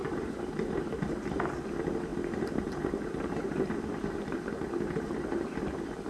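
Chestnuts boiling in water in a lidded glass pot on a gas burner: a steady bubbling with a dense, low crackle.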